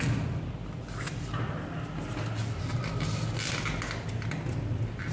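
Dollar-bill paper rustling and crinkling under the fingers as it is folded and creased, in a few short crackles.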